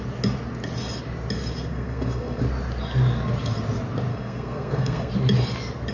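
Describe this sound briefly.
Metal wire whisk stirring thick banana cake batter in a ceramic bowl, its wires clicking and scraping against the side of the bowl in irregular strokes.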